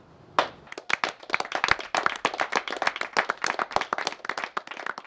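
A small group of people clapping, starting about half a second in.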